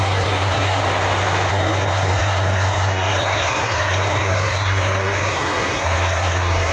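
Diesel engine of a dredging excavator running steadily: a constant low hum under a steady wash of mechanical noise.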